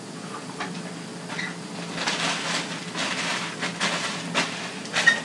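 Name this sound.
rustling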